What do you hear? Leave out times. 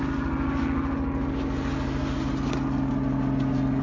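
An engine running steadily at an even pitch, with a few faint handling clicks on top.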